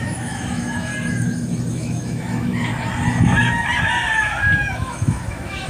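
A rooster crowing, its long arching call strongest from about two and a half seconds in, over a steady low hum with a few soft knocks.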